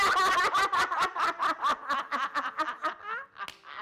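A man and a woman laughing loudly together in fast, pulsing bursts that die down after about three seconds.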